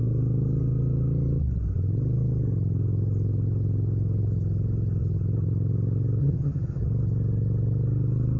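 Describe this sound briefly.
Yamaha MT-07's 689 cc parallel-twin engine and exhaust running at steady low revs while cruising, heard raw without wind noise.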